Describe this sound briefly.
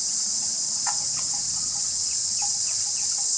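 Steady, high-pitched chorus of insects.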